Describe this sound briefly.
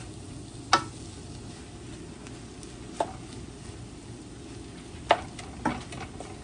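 Wooden spoon stirring fried rice in a large nonstick pan, knocking and scraping against the pan in irregular sharp clicks over a steady low sizzle.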